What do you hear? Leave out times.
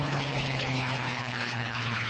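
P-51D Mustang's Packard V-1650 Merlin V-12 engine and propeller in a low, fast flyby.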